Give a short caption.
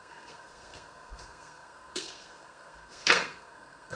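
Thin plastic bag crinkling as a hand rummages in it.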